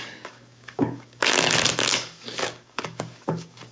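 A Rider-Waite tarot deck being shuffled by hand. A loud rush of cards comes about one and a half seconds in and lasts about half a second, followed by a softer one and a few light flicks of cards.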